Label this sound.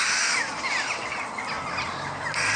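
crow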